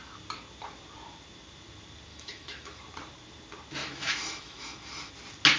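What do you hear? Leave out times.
A few faint, scattered clicks and soft rustles.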